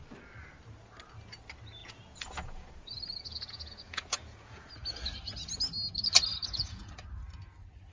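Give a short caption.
Spanners clicking and clinking against the rocker-arm adjusters and locknuts of a BMW M10 engine's valve gear while the valve clearances are set, in scattered sharp clicks. Birds chirp in the background a few times.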